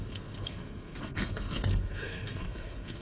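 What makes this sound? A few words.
scratching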